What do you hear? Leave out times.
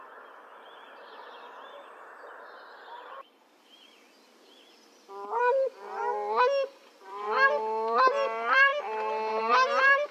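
Grey crowned cranes giving repeated honking calls.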